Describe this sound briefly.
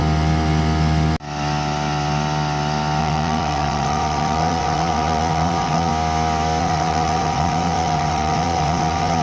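Small Hangkai 3.6 hp outboard motor running steadily at full throttle.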